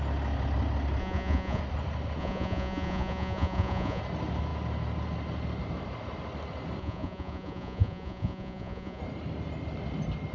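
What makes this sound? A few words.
truck engine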